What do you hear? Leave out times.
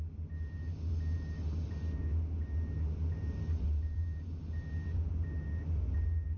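Komatsu PC200 excavator's diesel engine running with a steady low rumble.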